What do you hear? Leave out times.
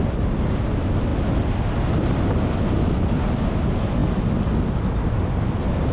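Steady road and wind noise of a car being driven, an even rush heaviest in the low end, with no change in level.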